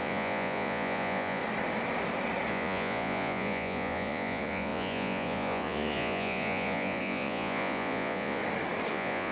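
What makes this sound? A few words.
torch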